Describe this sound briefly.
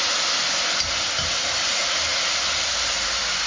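Curry powder mixed with water hitting hot oil with garlic and onion in a pot.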